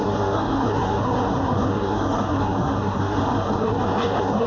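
Automated airport people mover train running, heard from inside the car: a steady rolling noise over a constant low hum.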